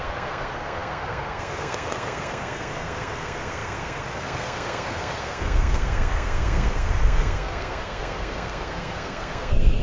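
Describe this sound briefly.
Steady rush of a flowing mountain stream.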